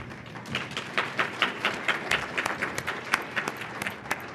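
Audience applauding: many hands clapping, swelling about half a second in and thinning out near the end.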